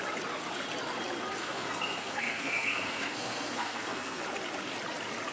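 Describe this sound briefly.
Water running steadily, like a stream or spring flowing.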